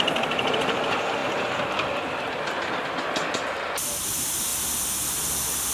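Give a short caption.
Live-steam model Ivatt 2-6-2 tank locomotive working under load.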